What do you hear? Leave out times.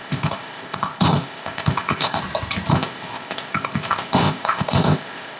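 Typing on a computer keyboard, with irregular runs of keystrokes and clicks broken by short pauses.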